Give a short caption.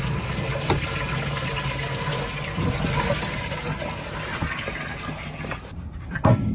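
Water poured from a plastic jug into a plastic barrel waterer.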